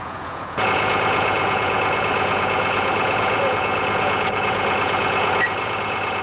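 Vintage farm machinery running steadily with an engine hum. The sound steps up abruptly to a louder, even drone about half a second in.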